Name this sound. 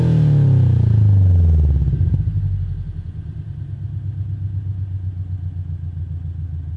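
car exhaust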